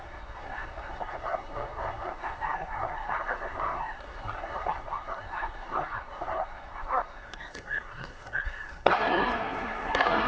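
A pack of hunting dogs barking and yelping in rapid, overlapping cries as they chase a wild boar. Near the end two loud gunshots go off about a second apart, each echoing off the hillsides.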